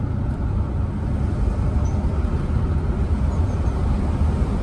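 Steady low road and engine rumble heard from inside a truck cabin while driving on a paved road.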